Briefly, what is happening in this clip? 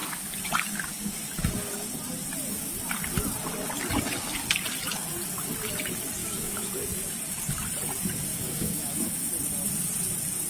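Canoe paddling on calm water: paddle strokes dipping and pulling, with scattered light knocks and drips.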